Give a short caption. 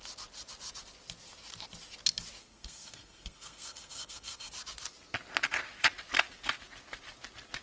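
Close-up handling sounds from gloved hands working on a small knife.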